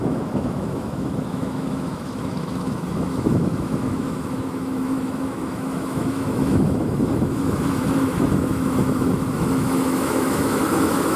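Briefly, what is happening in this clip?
Loaded heavy trucks passing close by on a highway: diesel engines running, with tyre and road noise.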